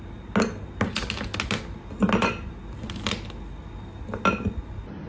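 Frozen Shine Muscat grapes being picked off a metal tray and dropped into a glass bowl: a run of hard clicks and clinks in small clusters, the first the loudest, stopping about four and a half seconds in.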